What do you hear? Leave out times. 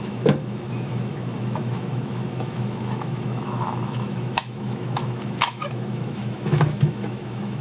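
A knife cutting through a block of ham on a plastic cutting board, with a few sharp taps as the blade hits the board, over a steady low hum.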